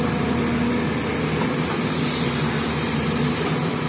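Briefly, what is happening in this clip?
Crawler excavator's diesel engine running steadily under load as it scoops soil and loads it into a dump truck.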